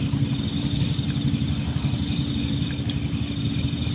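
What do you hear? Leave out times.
Night insect chorus: crickets trilling steadily and high, over a low steady rumble, with a few faint scattered clicks.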